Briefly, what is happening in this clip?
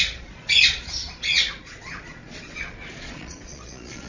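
A flock of Alexandrine parakeets squawking.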